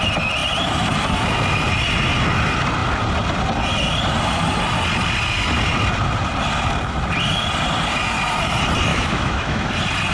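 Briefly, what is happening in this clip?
Arrma Mojave RC desert truck's electric motor whining, its pitch rising again and again as the throttle is opened, over a steady rumble and rattle of the chassis and tyres over bumpy grass, heard from a camera riding on the truck.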